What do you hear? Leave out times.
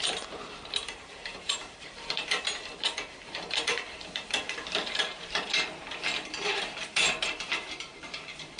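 Hand-cranked engine load leveler on a shop crane being turned, giving an irregular run of small metallic clicks and ticks from the mechanism and its hanging chains as the suspended engine tilts.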